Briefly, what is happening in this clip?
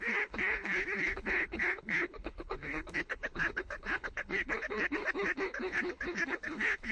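Mallard ducks quacking and chattering in a rapid, almost continuous run of short calls, broken by a couple of brief pauses.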